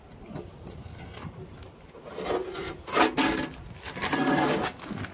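A loose sheet-metal panel scraping against an old metal toolbox as it is fitted into place: three scrapes in the second half, with a sharp knock about three seconds in.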